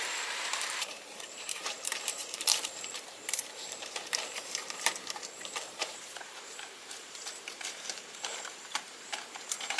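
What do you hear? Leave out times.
Irregular knocks, taps and rustling from hands working bamboo poles and stiff fan-palm-leaf roofing and from digging in soil.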